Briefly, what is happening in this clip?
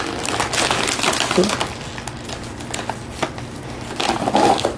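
Shiny gift-wrapping paper crinkling and ripping in irregular bursts as a German shepherd tugs it off a present with its teeth.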